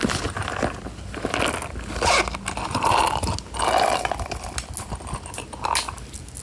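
Silicone pop-it fidget toy pressed and squeezed by fingers, giving a run of soft pops and crackles, loudest about halfway through, then a few light ticks near the end.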